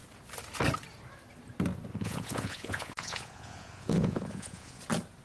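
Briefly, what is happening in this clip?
Peeled sugarcane sticks being washed by hand in a plastic basin of water.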